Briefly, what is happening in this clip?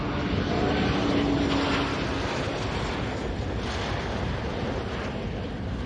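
Jet airliner's turbofan engines.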